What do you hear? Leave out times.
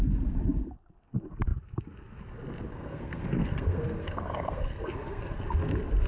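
Muffled water sloshing and bubbling recorded by a camera held underwater, a dense low crackling rumble.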